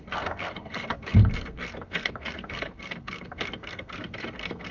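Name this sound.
ratchet wrench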